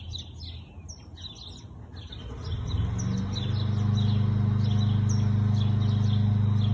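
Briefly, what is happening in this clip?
Small birds chirping steadily in quick, high calls.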